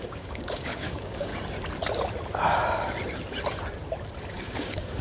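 Water splashing and lapping close to the microphone, with a louder splash about two and a half seconds in.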